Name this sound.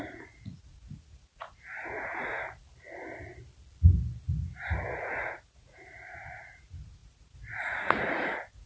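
breathing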